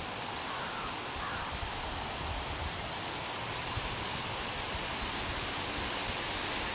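Steady outdoor hiss with no distinct events, the even rush of open-air background noise.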